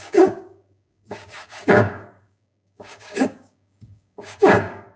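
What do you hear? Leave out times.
Kitchen knife cutting turkey breast into strips on a wooden cutting board.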